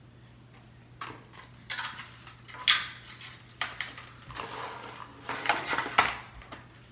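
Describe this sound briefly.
Clear plastic clamshell lure packaging being handled and opened.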